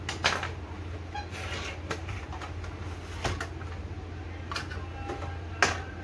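Plastic side cover of an HP LaserJet 1020 printer being pried off its clips and handled: several sharp plastic clicks and knocks, the loudest a little before the end, over a steady low hum.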